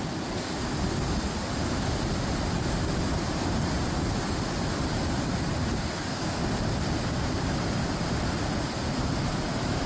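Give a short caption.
Large waterfall in spate, swollen brown water pouring over granite into a gorge: a steady, loud, deep rush of falling water.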